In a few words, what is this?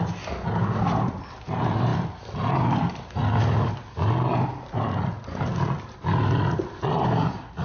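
dog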